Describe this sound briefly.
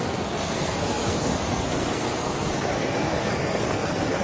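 River rapids rushing over rock ledges: a loud, steady rush of whitewater.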